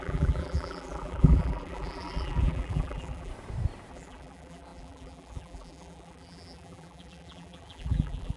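Birds calling in the background with short, repeated high chirps, over irregular low thumps that come in the first few seconds and again near the end.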